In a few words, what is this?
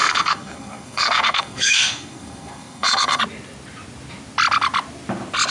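parrot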